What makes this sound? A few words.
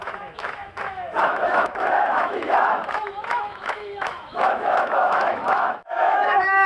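crowd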